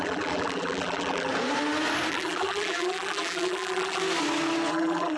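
Two Pro Xtreme drag-racing motorcycles launching and running flat out down the strip side by side. Their engine pitch rises in steps as they shift up through the gears.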